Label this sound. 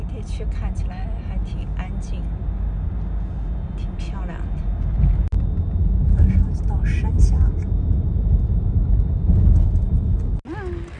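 car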